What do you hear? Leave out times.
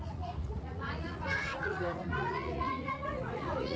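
Many young children's voices chattering and calling at once, a continuous babble with no single voice standing out.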